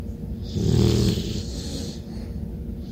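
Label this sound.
dog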